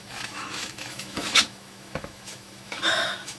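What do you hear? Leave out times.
Brown cardstock being handled and cut with scissors: a few faint rustles.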